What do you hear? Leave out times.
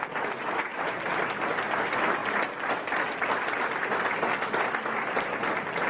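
Large crowd applauding.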